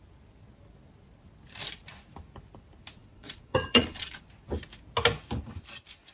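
Light kitchen clatter: a metal spoon clinking as it is set down in a ceramic bowl, among a scatter of small clicks and knocks over about four seconds, loudest in the middle.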